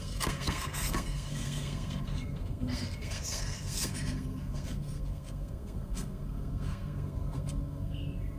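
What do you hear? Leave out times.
Pages of a thick book being turned and smoothed flat by hand.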